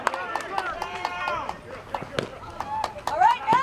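Several voices of softball players and onlookers calling out and talking over one another on the field, too blurred to make out words, with a few sharp knocks in between.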